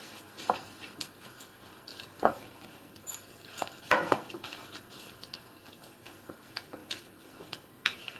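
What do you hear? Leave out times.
A utensil stirring in a bowl, knocking and scraping against it in irregular clicks as vanilla ice cream is mixed with crushed cookies and nuts.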